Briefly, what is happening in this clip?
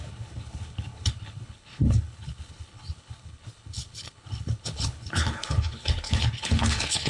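Heart-shaped oracle cards being shuffled by hand: quiet, irregular card clicks and rustles.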